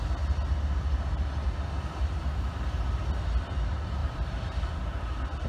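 Diesel freight locomotive approaching slowly at the head of a train, a steady low rumble.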